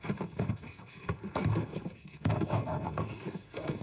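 Hands handling plastic parts and wiring in a car's engine bay: irregular clicks, knocks and rustling, the loudest knock about two and a half seconds in.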